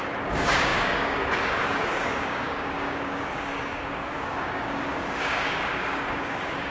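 Ice hockey rink ambience during play: a general noise of skates and distant play under a steady hum, with a sharp knock about half a second in.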